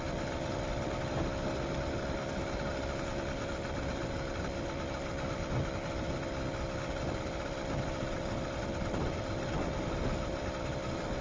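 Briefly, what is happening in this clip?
Small 80cc engine of a motorized bicycle running steadily under way.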